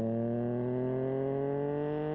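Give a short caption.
Yamaha MT-09's three-cylinder engine through a Yoshimura R55 slip-on exhaust, heard from the rider's seat at highway speed.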